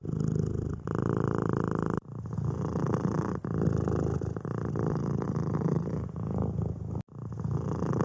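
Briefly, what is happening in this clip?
Domestic cat purring close up.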